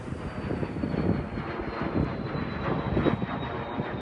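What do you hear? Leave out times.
Steady engine drone with a faint high whine that slowly falls in pitch.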